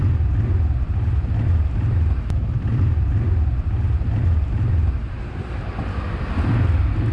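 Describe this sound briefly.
Small motorcycle engine running at low speed as the bike rolls slowly along, steady throughout.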